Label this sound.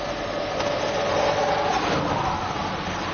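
road traffic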